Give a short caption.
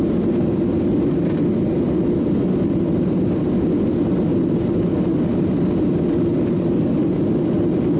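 Boeing 737-800's CFM56-7B turbofan engines at takeoff thrust, heard inside the passenger cabin as a steady, even drone through the takeoff roll, liftoff and initial climb.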